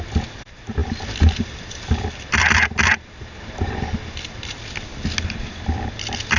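Press photographers' camera shutters firing in short rapid bursts over a low background rumble. The loudest run of clicks comes a little after two and a half seconds in, another follows about half a second later, and a last burst comes near the end.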